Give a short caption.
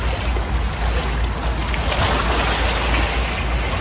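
Small bay waves lapping and splashing at the shore, with a steady low rumble of wind buffeting the microphone.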